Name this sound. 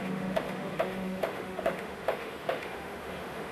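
ticking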